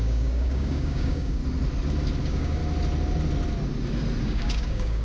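Zetor Crystal tractor's diesel engine running steadily, heard from inside the cab as the tractor drives and turns: a loud, continuous low drone.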